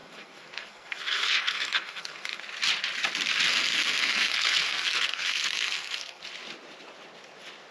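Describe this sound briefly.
Crinkling and rustling of packaging being handled, in two spells.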